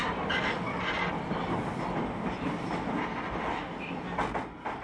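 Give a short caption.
Osaka Metro Midosuji Line train running, heard from inside the car.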